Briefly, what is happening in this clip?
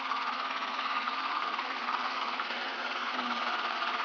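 Robinson R22 helicopter heard from inside the cockpit while hovering low: a steady din of its four-cylinder Lycoming piston engine, rotor and gearbox, with a faint high whine that wavers slightly.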